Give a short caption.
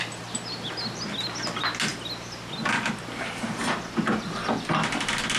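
Metal hand tools clinking, knocking and scraping at a workbench.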